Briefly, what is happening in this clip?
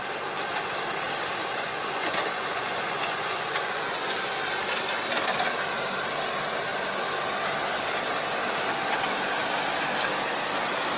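Kubota tractor engine running steadily as it puddles a flooded rice paddy with a rear harrow, growing gradually louder as the tractor approaches.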